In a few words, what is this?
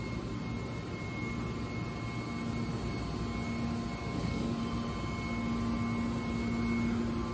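hydraulic baler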